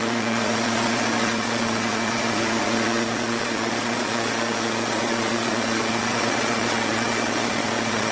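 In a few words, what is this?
leaf blower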